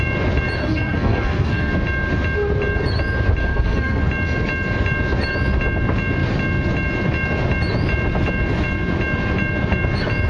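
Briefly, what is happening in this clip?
Freight train of tank cars rolling past close by: a steady rumble of steel wheels on rail, with a steady high-pitched ringing tone held above it.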